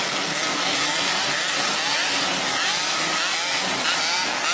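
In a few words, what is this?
motorcycle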